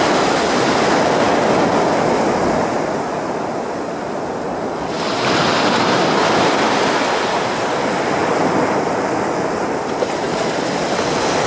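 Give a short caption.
Small sea waves breaking and washing up a sandy shore. The hiss of the surf rises and falls, with three louder surges as bigger waves break.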